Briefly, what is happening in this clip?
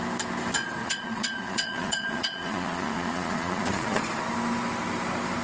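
Hammer blows on the steel pipeline of a concrete pump truck, struck repeatedly through the first two-thirds.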